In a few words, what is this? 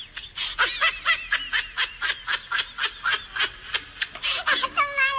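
laughter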